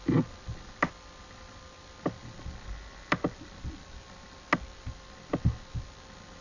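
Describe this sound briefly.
Computer mouse clicking: about a dozen sharp, single clicks at irregular intervals, over a faint steady hum.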